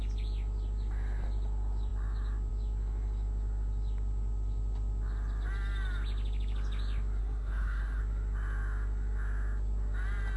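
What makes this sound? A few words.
crow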